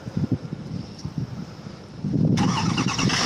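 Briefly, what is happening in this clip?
A Chevrolet Silverado 2500HD pickup's engine starting by remote start.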